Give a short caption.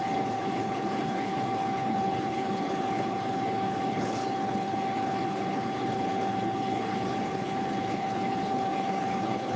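Jet engine noise: a steady rumble with a high, steady whine on top.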